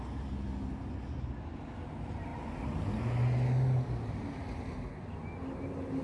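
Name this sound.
engine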